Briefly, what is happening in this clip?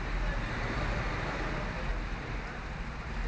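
Four-stroke rental go-kart engines running in an indoor hall, with a steady low rumble; the onboard kart comes to a stop and several karts sit idling close together.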